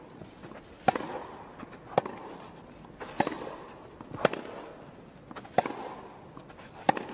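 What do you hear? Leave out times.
Tennis racket strings striking the ball in a long baseline rally.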